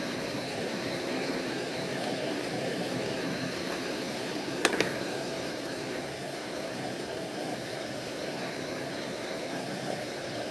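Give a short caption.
Steady hiss from a gas stove burner under a pan of simmering split pea stew.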